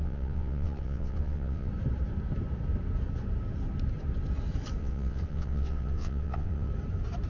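Komachi Shinkansen (E6 series) train running, heard inside the passenger cabin as a steady low rumble with a faint steady high tone above it. A few light clicks come in the second half.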